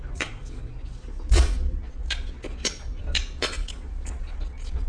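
Close-miked eating: wet, sticky clicks and smacks from mouths chewing fufu with ogbono and okra soup and from fingers working the soup, in an irregular scatter of short sounds. The loudest is a thump about one and a half seconds in.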